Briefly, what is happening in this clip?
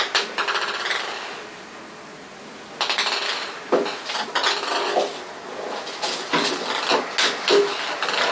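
Cats' claws scrabbling and skittering on the hard surface of an empty bathtub as they play.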